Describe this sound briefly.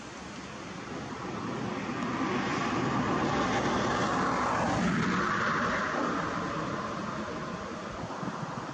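A motor vehicle passing on the road: steady background hiss with a few faint knocks.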